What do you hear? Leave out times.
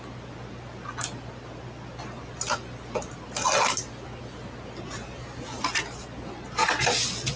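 Cardstock being handled and pressed together by hand: scattered light clicks and taps.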